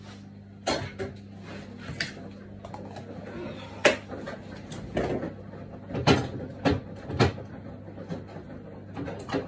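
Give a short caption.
Kitchen clatter: irregular knocks and clicks of cupboards and utensils being handled.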